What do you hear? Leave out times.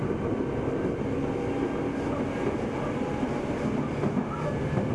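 Running sound aboard a Meitetsu 6000 series motor car.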